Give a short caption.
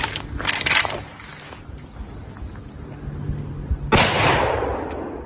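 Marlin 336 lever-action rifle: a few sharp metallic clacks as the lever is worked.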